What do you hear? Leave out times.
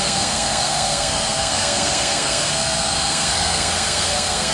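Outboard motor of a small boat running at a steady speed under way, a constant engine drone with no change in pitch.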